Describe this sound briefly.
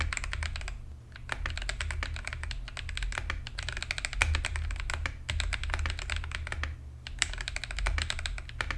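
Fast, continuous typing on an Akko ACR64 mechanical keyboard with Akko Ocean Blue switches lubed with Krytox 205g0, an FR4 plate, stock foam and Fog OEM-profile keycaps, broken by a few short pauses.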